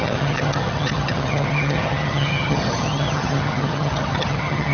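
Outdoor garden ambience: a steady low hum with birds chirping, and a few sharp light clicks from a hand screwdriver's hex bit turning a screw in a plastic brush mount.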